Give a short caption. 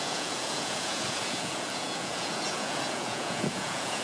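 Sea surf breaking and washing around coastal limestone rocks, a steady rushing noise that swells a few times. Wind buffets the microphone now and then with short low thumps.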